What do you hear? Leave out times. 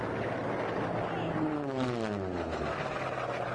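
Unlimited-class piston-engined racing planes passing low and fast at full power.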